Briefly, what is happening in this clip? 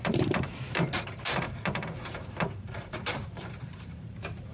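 Irregular clicks, taps and knocks of hands working on a Dell desktop tower's motherboard, cables and metal chassis. They come in busy runs.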